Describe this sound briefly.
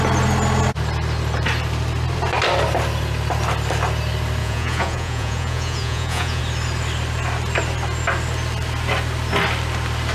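JCB 8030 mini excavator's diesel engine running steadily while the bucket digs, with a few sharp knocks from the bucket working the ground.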